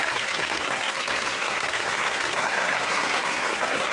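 Audience applauding steadily: many hands clapping in a dense, even patter.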